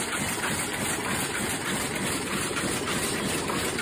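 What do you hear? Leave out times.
Swiss-made power looms weaving cloth, running with a fast, steady mechanical clatter.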